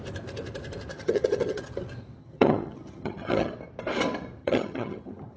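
Paper being crumpled and rustled by hand and set into a plate. First comes a run of fine, rapid crackles, then several louder rustles.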